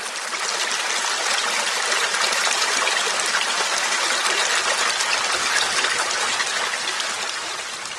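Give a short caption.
Shallow mountain stream running over rocks.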